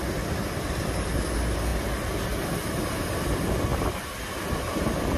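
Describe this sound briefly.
Bucket wheel excavator and its belt conveyor running: a steady, heavy mechanical rumble with a rattling clatter.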